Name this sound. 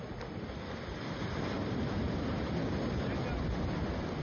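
ocean surf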